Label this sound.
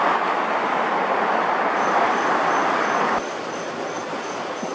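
jet engine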